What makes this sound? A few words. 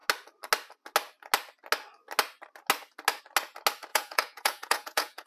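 socket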